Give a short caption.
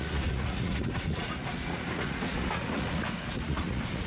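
German class 52 steam locomotive 52-8038 and its short passenger train passing close by, wheels and running gear clattering over the rail joints with irregular knocks and a heavy low rumble.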